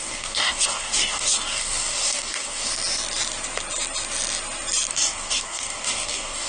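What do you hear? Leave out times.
A flexible silicone mold being bent and peeled off a cured epoxy resin coaster by hand: scattered soft rubbery rustling and scraping.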